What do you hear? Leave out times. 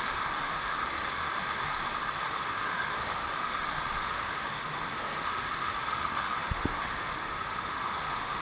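Shallow waterfall water running steadily in a thin sheet down sloping rock, close by.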